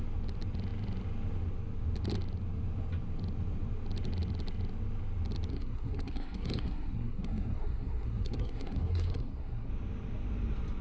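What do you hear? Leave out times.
Class 840 RegioSpider diesel railcar under way: a steady, loud low rumble of engine and running gear.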